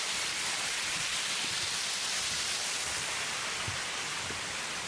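Water pouring over a concrete spillway edge: a steady rushing and splashing that drops slightly in level after about three seconds.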